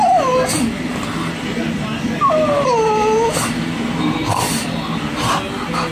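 French bulldog whining twice in falling, pitched whimpers, a short one at the start and a longer drawn-out one about halfway through. The owner reads the whining as the dog wanting to go outside.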